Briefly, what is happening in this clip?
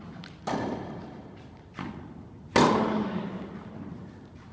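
Tennis rally on an indoor court.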